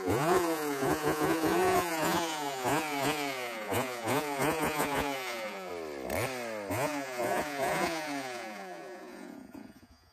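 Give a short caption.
STIHL 034 two-stroke chainsaw, fitted as a horror-film prop replica with a long decorated bar, being revved over and over in quick blips, each rise in pitch sagging back.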